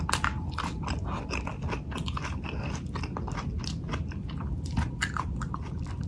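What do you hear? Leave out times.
Close-miked chewing of crispy fried milkfish (daing na bangus): soft crunches and wet mouth clicks.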